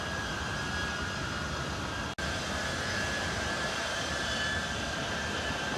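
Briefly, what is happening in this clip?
Jet aircraft engine noise: a loud, steady roar with a high whine running through it, broken by several abrupt cuts.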